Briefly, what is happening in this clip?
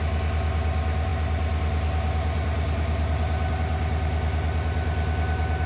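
WDP4D diesel locomotive's EMD 710 two-stroke V16 engine, heard through its open engine-room hatch, running steadily at a constant speed with a deep hum and steady whining tones.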